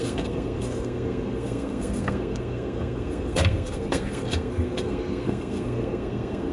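A steady low mechanical hum, with light scattered clicks and two sharper clicks about half a second apart a little past the middle, the first the loudest: parts and tools being handled while a Haldex controller is lined up and refitted on a rear differential.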